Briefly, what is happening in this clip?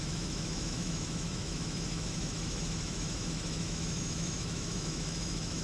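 Helicopter in level flight heard from inside the cabin: steady engine and rotor noise with a constant low hum and a thin, steady high whine.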